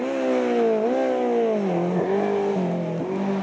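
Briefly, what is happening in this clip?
Honda CRX race car's naturally aspirated Honda S2000 F20 four-cylinder engine running hard at high revs.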